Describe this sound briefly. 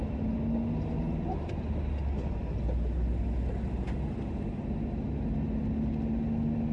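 Car engine and road noise heard from inside the cabin: a steady low rumble as the car creeps along in traffic.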